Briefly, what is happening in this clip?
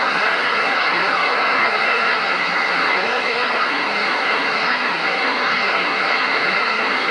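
Steady static hiss from a Galaxy CB radio's speaker, an open channel with no station coming through clearly.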